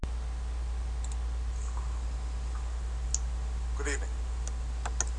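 Room tone before the speech begins: a steady low hum and faint hiss, with a few scattered sharp clicks and a brief voice sound a little past three and a half seconds in.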